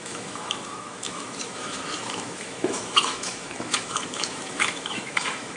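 A person chewing a mouthful of soft cooked macaroni, with many small wet clicks and smacks of the mouth.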